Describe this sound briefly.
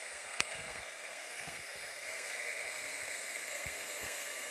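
Handheld electric hair dryer running, blowing a steady rush of air with a faint high motor whine, as it blows wet acrylic paint outward into a bloom.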